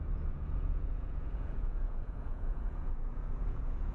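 Engine and road noise heard inside the cabin of a 2003 Ford Fiesta Supercharged on the move: a steady low drone with tyre hiss over it.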